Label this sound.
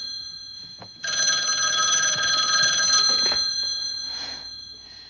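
telephone bell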